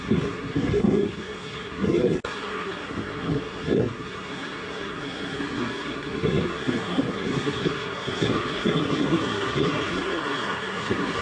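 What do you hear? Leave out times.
Farm tractor's diesel engine running steadily under load as it pulls a loaded trailer, growing louder as it comes closer.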